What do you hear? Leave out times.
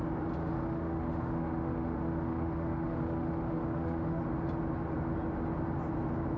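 Boeing 737 passenger-cabin noise in flight: a steady rushing drone of engines and airflow with a constant low hum under it.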